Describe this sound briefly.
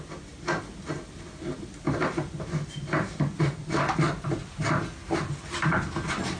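Vintage parking brake lever assembly worked by hand.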